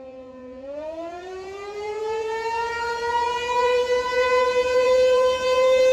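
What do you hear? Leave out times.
ASC T-128 rotating outdoor warning siren.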